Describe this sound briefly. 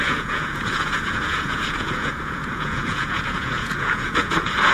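A fully involved house fire: a steady rushing hiss with many sharp crackles and knocks.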